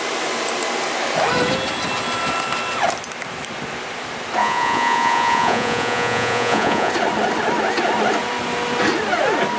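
Nema 23 stepper motors driving the axes of a CNC-converted Sieg X2 mini mill, whining as they move. The pitch holds steady during constant-speed moves and sweeps up and down with each acceleration and deceleration, in repeated quick arcs toward the end, over a steady hiss.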